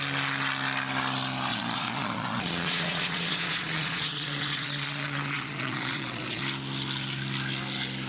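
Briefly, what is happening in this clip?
P-51 Mustang's Merlin V-12 engine running at high power in a low pass, a steady engine tone.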